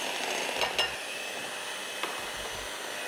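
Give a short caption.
Electric hand mixer running steadily, its beaters creaming butter and powdered sugar in a glass bowl.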